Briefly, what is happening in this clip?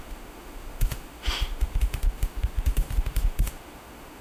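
Typing on a computer keyboard: irregular runs of quick keystrokes with short pauses between them.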